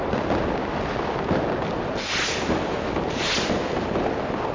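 Fireworks display heard from close to the firing site: a continuous dense crackle of bangs and pops from launching and bursting shells, with two loud hissing rushes about two and three and a half seconds in.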